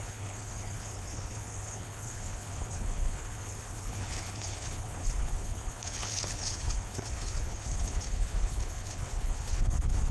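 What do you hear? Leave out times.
Dry leaf litter and twigs rustling and snapping in scattered bursts as someone crouched on the forest floor works with his hands.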